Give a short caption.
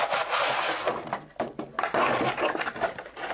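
Hands opening a cardboard action-figure box and sliding out its clear plastic tray.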